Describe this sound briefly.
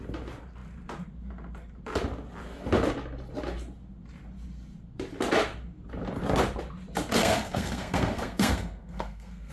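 Hard plastic parts of a poultry feeder knocking and clattering as they are handled and fitted together: irregular knocks in clusters.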